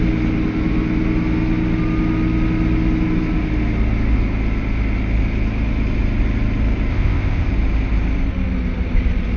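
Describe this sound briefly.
Karosa B931E city bus heard from inside the passenger cabin: the engine runs steadily.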